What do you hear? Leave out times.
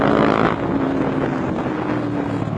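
Motorcycle engine heard from on board while riding, its pitch climbing again and again as it accelerates and dropping back as it eases off or changes gear.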